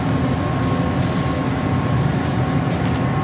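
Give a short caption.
Aerial cable car gondola running, heard from inside the cabin.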